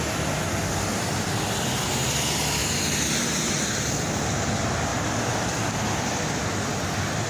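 Steady road traffic: cars and a box truck passing close by, tyre and engine noise, with one vehicle's pass swelling and fading about two and a half to three and a half seconds in.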